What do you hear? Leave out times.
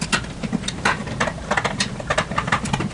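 Screwdriver and stiff wire handled inside a steel electrical box: scattered, irregular light clicks and taps of metal on metal.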